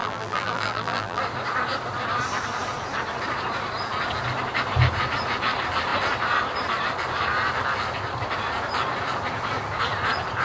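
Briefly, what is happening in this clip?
A flock of white Pekin ducks quacking and chattering continuously as they come home, many calls overlapping into a steady din.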